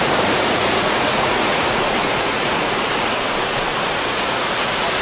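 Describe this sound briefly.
Ocean surf: a steady rushing wash of breaking waves and foam that swells louder and eases off in slow surges.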